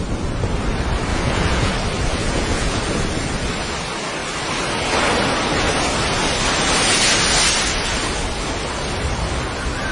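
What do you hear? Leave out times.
Strong wind buffeting the microphone over crashing sea waves.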